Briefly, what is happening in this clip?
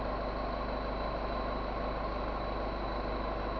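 2007 Mercedes MBE904 four-cylinder diesel engine idling steadily, with a thin, steady high whine over the running.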